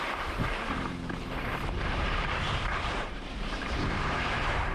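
Wind rushing over the microphone as a steady, rough noise. Low steady tones come in about a second in and again near the end.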